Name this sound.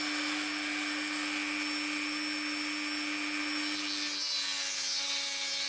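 rotary tool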